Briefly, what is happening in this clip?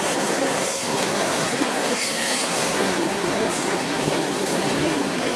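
Freight cars rolling past close by: a loud, steady rush of steel wheels on rail, broken by a few sharp clicks from the wheels and trucks.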